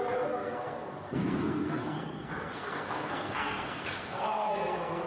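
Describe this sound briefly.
Table tennis balls clicking off bats and tables at several tables in a large hall, at irregular intervals, with voices in between.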